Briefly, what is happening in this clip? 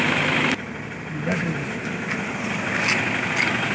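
Toyota Innova's 2.5-litre diesel engine idling steadily.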